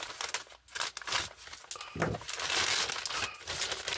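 Plastic poly mailer bag crinkling as it is cut open with scissors and pulled apart, with irregular rustles and crackles of the plastic, loudest a little past two seconds in.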